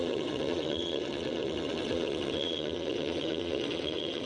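Radio-controlled scale-model Sherman tank running as it drives, a steady engine-like drone with a slightly wavering whine. A faint high tone recurs about every second and a half.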